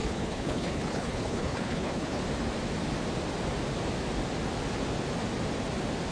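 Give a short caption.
Rushing water of a mountain stream: a loud, steady, even rush of flowing water with no other sound standing out.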